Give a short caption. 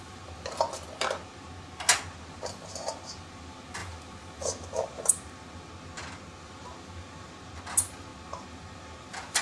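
Hard oyster shells being set down on the metal grill of a cassette gas stove.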